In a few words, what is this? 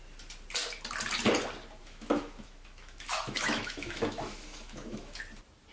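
water splashing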